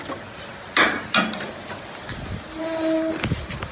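Two sharp clicks less than half a second apart about a second in, from cooking gear on the cart being handled, then a short steady tone near the end.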